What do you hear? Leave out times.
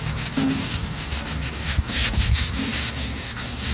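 Hand sanding of the rusty steel stand of an old wheel balancer with a sanding block: fast back-and-forth scraping strokes of abrasive on metal, stripping the surface rust before painting.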